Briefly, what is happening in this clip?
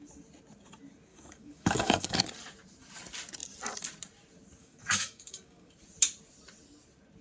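Unboxing a Beyblade top: scattered clicks, taps and short rustles as the packaging and the small plastic and metal parts are handled.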